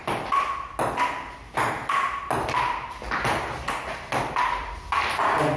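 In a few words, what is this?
table tennis ball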